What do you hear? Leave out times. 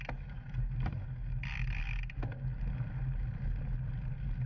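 Steady loud low rumble of a mountain bike rolling over a gravel and dirt trail, heard through a camera mounted on the bike, with wind and vibration on the microphone.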